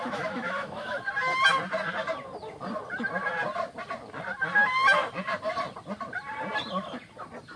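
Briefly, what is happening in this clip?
A mixed farmyard flock of chickens and ducks calling over one another: many overlapping clucks and honking quacks.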